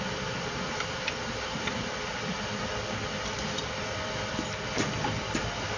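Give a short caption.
Automatic bar chamfering machine running: a steady mechanical drone with a faint whine, and scattered light clicks and knocks.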